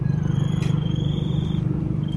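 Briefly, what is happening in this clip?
Bell 412EP twin-turbine helicopter passing overhead: a steady low drone with a fast, even pulse from its four-blade main rotor. Faint short high chirps repeat over it.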